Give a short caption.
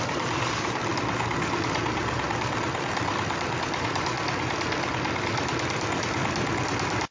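Small brushed DC motor turning a bent-wire crankshaft that drives two syringe plungers back and forth, running with a steady fast rattle and whir.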